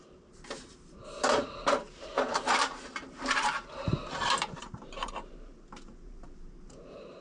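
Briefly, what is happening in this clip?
Irregular clatters, clinks and rustles of small household items being handled, picked up and set down: ceramic and hard objects knocking and scraping, in a run of short bursts with quiet gaps between.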